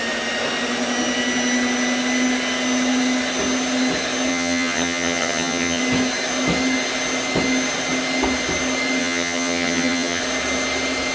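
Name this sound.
electric mixer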